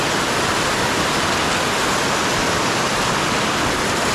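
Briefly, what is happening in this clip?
River rapids rushing over rocks: a steady, even noise of whitewater close by.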